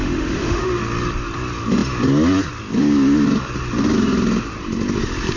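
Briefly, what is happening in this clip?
Yamaha YZ250 two-stroke dirt bike engine under way, its revs rising and falling over and over as the throttle is worked, with brief drops off the throttle, heard close up from the rider's helmet camera.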